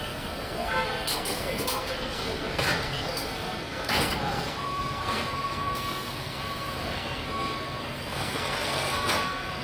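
Car assembly-line noise: a steady hum of machinery with a few short, sharp clanks or hisses from tools at work, and a thin steady high beep or whine that sets in about halfway through.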